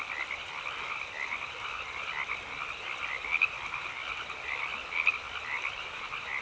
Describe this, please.
Soundscapes > Nature
Frog Creek Ambience
Ambient sound of a creek at night in Ojai, CA. Frogs in foreground, crickets in background. Recorded with a shotgun mic + stereo field recorder to create a wide image.
night, ambient